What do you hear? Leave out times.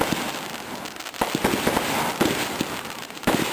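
Consumer 1.4G fireworks going off in rapid succession: a dense run of bangs and crackling aerial bursts.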